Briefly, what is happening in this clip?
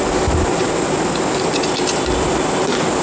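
Light clicks and knocks of a desoldered power MOSFET and a charger circuit board being handled on a workbench.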